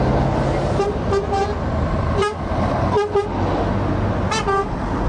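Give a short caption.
Heavy trucks running past in a convoy, with air horns tooting.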